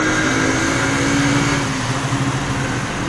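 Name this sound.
motorcycle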